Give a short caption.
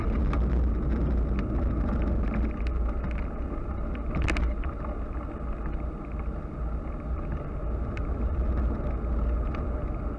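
Road noise from a camera riding on a bicycle on tarmac: a steady low rumble of tyres and wind on the microphone, with a couple of sharp clicks.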